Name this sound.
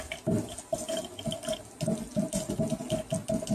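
tapping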